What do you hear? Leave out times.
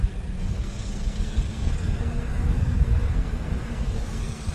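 Mountain bike rolling along a paved path: tyre hiss and low wind rumble on the camera microphone.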